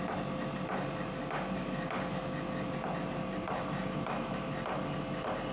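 Chalk tapping on a chalkboard while small dots are drawn, a sharp tick at an even pace of a little under two a second.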